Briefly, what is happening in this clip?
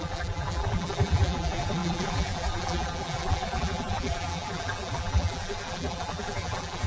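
Sawmill band saw running steadily, giving a continuous machine hum and blade noise while timber is fed through it.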